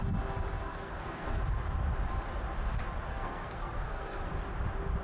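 Wind buffeting the microphone outdoors, an uneven low rumble that comes and goes in gusts.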